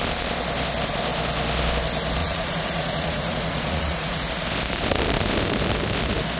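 Steady hiss of wind on the microphone, with a low steady hum underneath.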